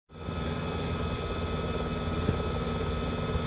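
Small electric motor and fan of a bubble machine whirring steadily, with a thin, even whine over a low hum. One light tap about halfway through.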